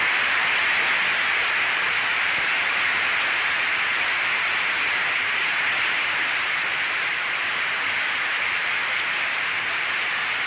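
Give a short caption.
Delegates in the assembly hall applauding steadily after the speech, heard on an old film soundtrack as an even, hiss-like wash of clapping.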